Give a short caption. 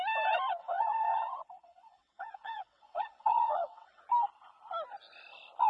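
Swans calling.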